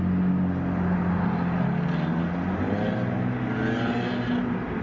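A motor vehicle's engine running close by and loud, with its low pitch sliding slowly up and down.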